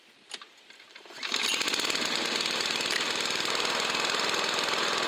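Walk-behind rotary lawnmower's petrol engine, with its blade fitted, being started: a couple of faint clicks, then the engine catches nearly one and a half seconds in and runs steadily with a fast, even firing beat.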